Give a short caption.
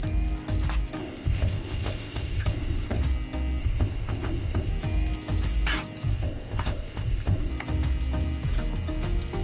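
Butter, minced garlic and raw shrimp frying in olive oil in a nonstick pan, sizzling, with a wooden spoon stirring and knocking against the pan.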